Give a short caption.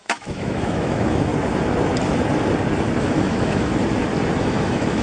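A knife blade strikes the clear lake ice a few times, sharp knocks, as a hole is chipped into a gas pocket trapped under the ice.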